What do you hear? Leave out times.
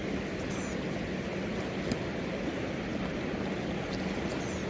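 Steady rush of flowing creek water, with a faint low steady hum underneath and a few faint clicks.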